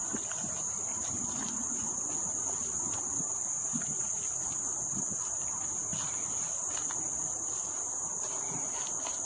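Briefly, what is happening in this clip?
Insects singing in a continuous high-pitched drone that holds steady without a break.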